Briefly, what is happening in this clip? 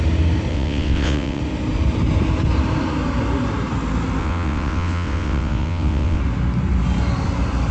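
Heavy diesel engines running as a Hyundai tracked excavator loads mud into a Tata tipper truck. The engine note rises and falls in pitch as the excavator works under hydraulic load.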